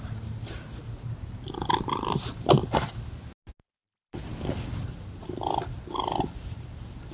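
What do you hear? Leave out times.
Young raccoons tussling in grass, giving short calls several times over rustling and a few small knocks.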